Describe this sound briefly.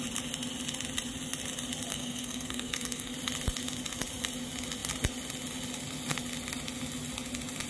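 Flux-cored arc welding with CO2 shielding gas, running a cap pass on a horizontal (2G) groove joint: the arc burns continuously with a steady crackling hiss and frequent sharp spatter crackles over a steady low hum.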